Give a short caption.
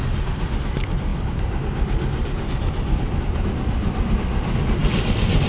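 Santa Fe 3751, a 4-8-4 steam locomotive, running past on the tracks below with its train.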